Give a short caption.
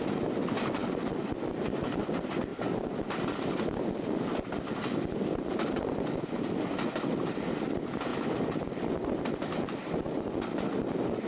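Diesel-hauled passenger train running, heard from an open carriage window: a steady rush of wind and wheels on the rails, with faint rattles and knocks throughout.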